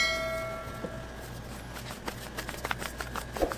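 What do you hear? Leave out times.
Food-preparation sounds in a working kitchen.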